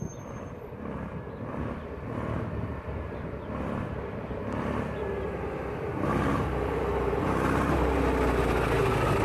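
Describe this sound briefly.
Air-cooled Volkswagen flat-four engine of a VW-powered Ed Roth trike, running as the trike rides up, passes close by and rides away.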